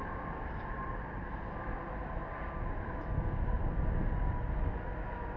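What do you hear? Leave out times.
Wind rumbling and buffeting on the microphone high on an open tower, with a faint steady hum underneath.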